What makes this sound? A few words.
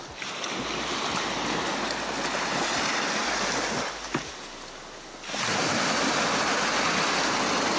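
ocean waves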